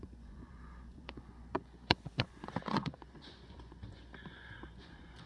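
Several sharp clicks and knocks close together, between about one and a half and three seconds in, over a low steady hum.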